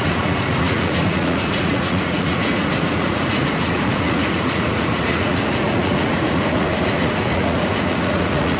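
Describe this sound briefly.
Loud, steady machinery noise in a ship's engine room, where large multi-cylinder marine diesel engines are running, with a fast, even clatter.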